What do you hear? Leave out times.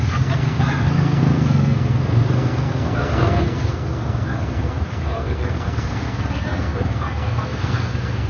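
Motorised tricycle ride heard from inside the sidecar: the motor runs steadily with road noise.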